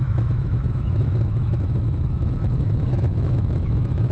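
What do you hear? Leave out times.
Steady low rumble of wind buffeting an outdoor microphone, with a few faint, short, high bird calls over it.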